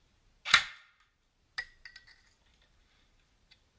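Airsoft gun fired once at close range into a small polycarbonate panel: a single sharp shot with a short ringing tail. About a second later comes a smaller sharp click, then a few light ticks.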